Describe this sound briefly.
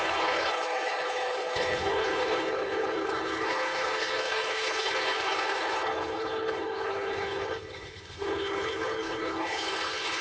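Diesel locomotive five-chime K5LA air horns sounding long, loud chords.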